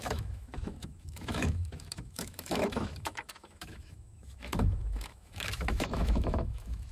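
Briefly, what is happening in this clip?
Old wooden roof decking being pried up and broken out by hand: irregular knocks, cracks and splintering wood, with a couple of short lulls.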